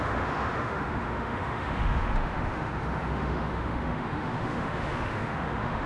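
Outdoor city ambience: a steady hum of distant traffic, with a low rumble swelling briefly about two seconds in.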